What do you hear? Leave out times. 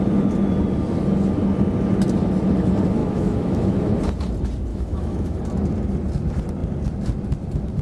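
Cabin sound of an Airbus A320's CFM56 turbofans on final approach: a steady drone with a held whine.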